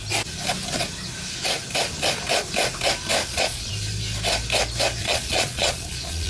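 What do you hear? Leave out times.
Coconut flesh being scraped on a serrated coconut grater.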